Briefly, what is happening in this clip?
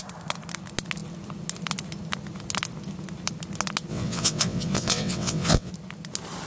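Firewood crackling in a small steel tent wood stove.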